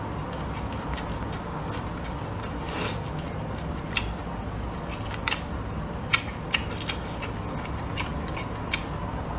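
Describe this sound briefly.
Close-up eating sounds: chewing mouthfuls of rice and stir-fry, with sharp clicks of wooden chopsticks against a plate and a few louder mouth noises, over a steady low hum.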